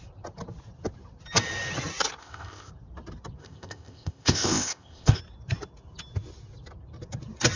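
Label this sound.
power drill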